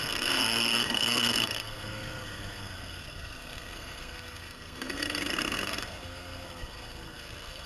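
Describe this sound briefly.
Kawasaki KX125 two-stroke single-cylinder dirt bike engine under way, its pitch rising and falling as the throttle opens and closes.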